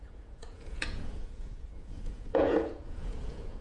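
Close-miked eating sounds: chewing a mouthful of spaghetti with mackerel, with a few short clicks and smacks of the fork and mouth, the loudest about two and a half seconds in.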